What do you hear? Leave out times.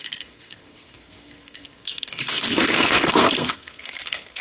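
Die-cast toy cars clinking and clattering against each other and a plastic storage bin as a hand digs through the pile, with scattered single clicks and several longer bursts of rattling.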